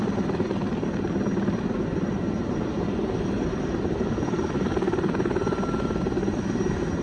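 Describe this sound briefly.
Erickson S-64 Air-Crane heavy-lift helicopter hovering, its twin-turbine engines and rotors running with a steady, unbroken noise and a faint high whine above it.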